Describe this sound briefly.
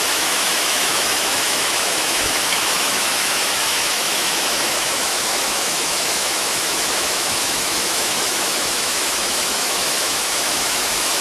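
Steady rush of water running over rocks inside a cave, an even hiss with no change in strength.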